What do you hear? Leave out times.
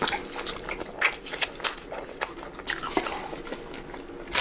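Close-up eating noises.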